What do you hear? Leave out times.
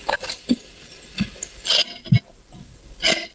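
Close-up chewing and crunching of crispy fried wontons.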